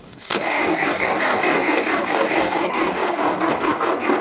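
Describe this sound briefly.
1974 Case backhoe's diesel engine, which has no glow plugs, catching on ether in a cold start.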